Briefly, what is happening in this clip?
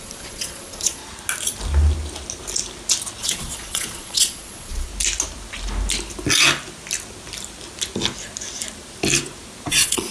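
Close-miked chewing and biting of fried momos and Hakka noodles, with wet mouth sounds.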